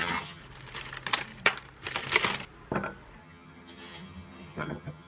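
Frozen blueberries poured from a plastic bag rattle against a metal mesh strainer in several short bursts, followed by a few sharper clicks.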